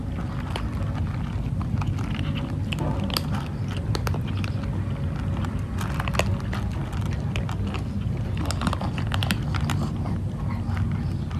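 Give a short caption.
Several cats crunching dry kibble from a metal tray: a steady run of small crisp crunches and clicks.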